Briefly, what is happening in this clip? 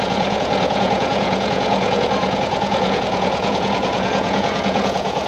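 Powered sugarcane juice roller machine running steadily with a rapid, even mechanical rattle as cane stalks are fed through its rollers.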